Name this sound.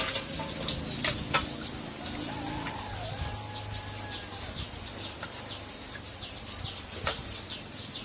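water splash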